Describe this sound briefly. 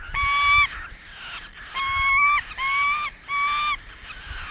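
Adult female Saker Falcon calling loudly at the nest: a quick series of about eleven pitched calls.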